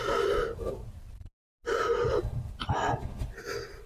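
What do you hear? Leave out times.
Close-miked mouth sounds of a person eating raw oysters: loud, irregular bursts of slurping and chewing, cut by two short gaps of silence.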